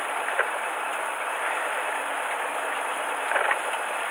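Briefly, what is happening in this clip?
Steady rushing noise aboard a small fishing boat, with a few faint clicks.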